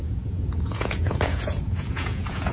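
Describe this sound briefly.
Paper rustling and crinkling as a hardcover picture book's pages are handled.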